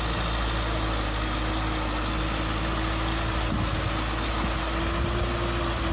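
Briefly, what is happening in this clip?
Kubota farm tractor's diesel engine running steadily under load as it pulls a rotary tiller through a flooded rice paddy.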